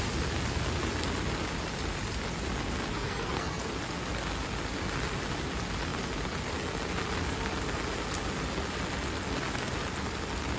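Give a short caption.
Heavy rain falling steadily on a wet paved lane.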